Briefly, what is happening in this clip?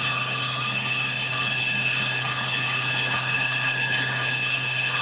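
CNC milling machine's spindle running as an end mill cuts a 6061 aluminium bracket under flood coolant: a steady machining whine with several constant high pitches over a low hum.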